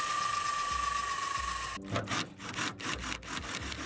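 Cordless drill spinning its bit through the trunk lid with a steady whine that stops sharply about halfway through. It is followed by a quick series of rasping scrapes, about five a second, as the bit cuts through the panel.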